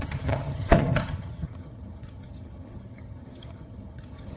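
A wooden door with a metal rim latch is shut with one sharp knock about a second in, with a few light latch clicks around it.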